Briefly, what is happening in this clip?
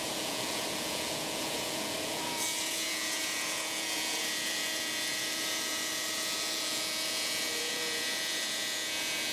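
Thickness planer with a Tersa-knife cutterhead running steadily.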